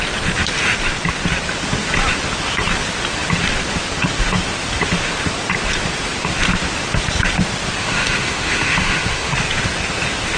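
Footsteps on a dirt hiking trail: irregular soft thumps and crunches of walking, with a few sharper clicks mixed in.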